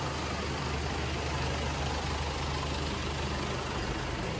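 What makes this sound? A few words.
vehicle engine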